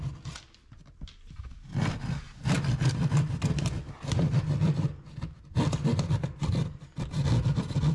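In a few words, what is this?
drywall saw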